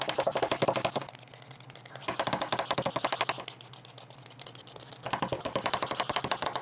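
Vegetable peeler scraping skin off a russet potato in rapid, scratchy strokes. It comes in three bursts, with short pauses between them as the potato is turned.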